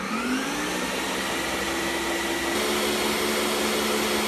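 Ninja countertop blender's motor spinning up and then running steadily as it purées a thick mix of vegetables and bread, with a slight change in its tone about three seconds in.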